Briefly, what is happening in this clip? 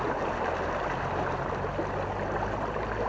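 Water rushing steadily out of a sluice-gate outlet into a canal.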